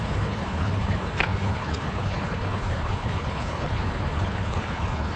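Steady rumble of wind buffeting the microphone over the rush of a flowing river. A single brief click comes about one and a half seconds in.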